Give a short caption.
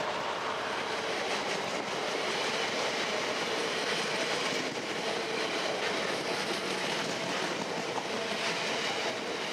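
Freightliner Class 66 diesel-electric locomotive 66512.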